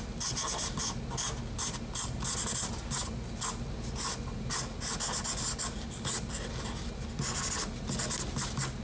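Graphite pencil sketching on paper: many quick, irregular scratchy strokes, over a low steady hum.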